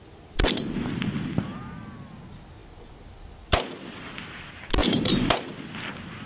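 Rifle shots: four sharp cracks, the first about half a second in, then one near the middle, then two about half a second apart near the end, with a couple of fainter pops among them.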